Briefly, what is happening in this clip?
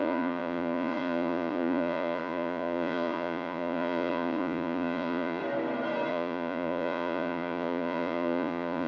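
Church bells of St. Peter's Basilica pealing.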